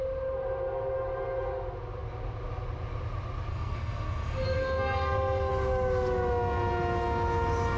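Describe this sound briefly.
Norfolk Southern diesel freight locomotive's multi-chime horn sounding two blasts.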